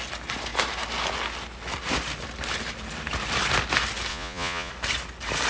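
Folding nylon reusable shopping bag rustling and crinkling as it is unfolded and shaken open, in a run of irregular short rustles.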